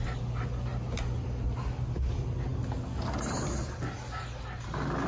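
A dog panting, starting near the end, over a low steady hum, with a single sharp click about a second in.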